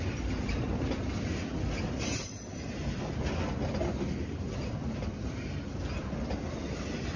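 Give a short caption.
Double-stack intermodal freight cars rolling past close by.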